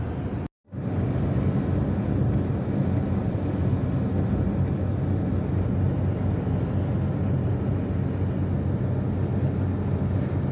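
Steady road and engine noise heard inside a car's cabin while driving at motorway speed: a low drone with tyre roar. The sound breaks off for a moment about half a second in, then carries on unchanged.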